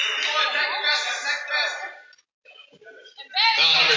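Several people's voices talking in a gymnasium, dropping away to near silence a little past halfway, then picking up again just before the end.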